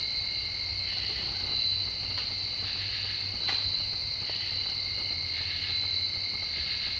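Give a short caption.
Night insect chorus of crickets.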